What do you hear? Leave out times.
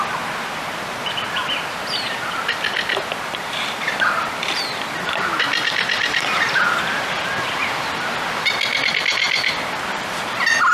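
Masked lapwing calling.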